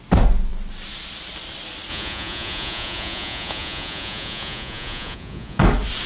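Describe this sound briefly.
Cardboard appliance box handled with gloved hands: a few sharp thumps as it is set down and turned, a brushing slide of cardboard.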